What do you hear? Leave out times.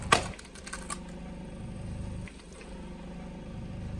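A car tyre rolling over and crushing a string of objects on concrete.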